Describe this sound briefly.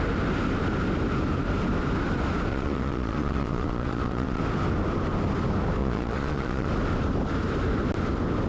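MAN LE 280 B truck's diesel engine and tyres running at a steady cruising speed on a sealed road, with wind on the microphone. The sound stays even throughout, with a faint steady whine in the mid range.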